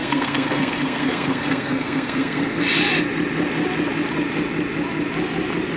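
Motor and geared drivetrain of an RC scale Tatra 815 trial truck crawling over rocky ground: a steady low whine that pulses several times a second, with a short hiss about three seconds in.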